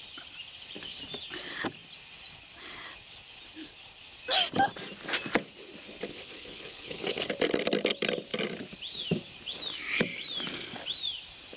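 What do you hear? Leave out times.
Crickets chirping steadily in a fast pulsing trill.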